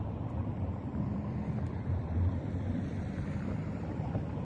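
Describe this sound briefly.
Steady low rumble of city car traffic.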